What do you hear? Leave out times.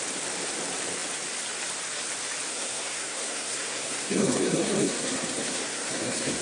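Steady heavy rain hissing through a thunderstorm, with thunder.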